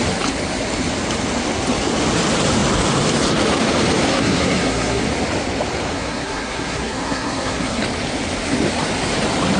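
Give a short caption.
Sea waves washing onto the shore in a steady noisy wash, with three bigger surges as larger waves break.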